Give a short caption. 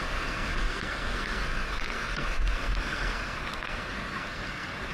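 Steady rush of whitewater rapids close around a kayak.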